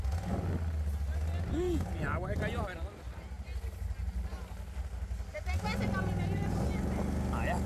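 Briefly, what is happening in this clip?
ATV (quad bike) engine running steadily, with a low, even drone heard from aboard the machine.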